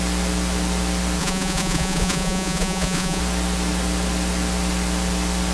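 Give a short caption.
Steady electrical mains hum with faint hiss, with nothing else over it.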